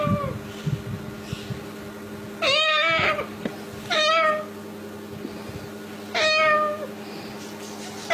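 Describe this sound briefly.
White cockatoo imitating a cat's meow.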